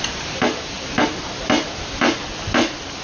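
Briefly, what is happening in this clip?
Small hammer tapping nails into the hide-covered rim of a stringed instrument's body, setting the nails that anchor the strings.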